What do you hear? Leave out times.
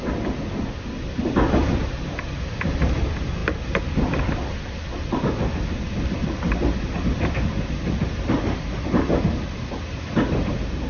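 Running noise heard inside a moving Caledonian Sleeper Mark 5 carriage: a steady heavy low rumble of wheels on the rails, with irregular knocks and rattles from the coach throughout.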